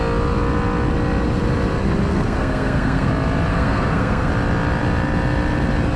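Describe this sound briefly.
Sport motorcycles pulling away from a stop and accelerating through the gears, the engine pitch climbing and dropping with each shift.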